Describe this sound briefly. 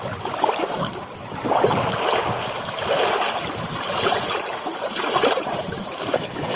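Small wind-driven waves lapping and splashing on the sandy shore of a mountain lough, with gusty wind buffeting the microphone.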